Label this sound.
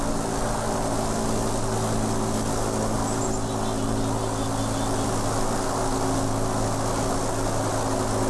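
engine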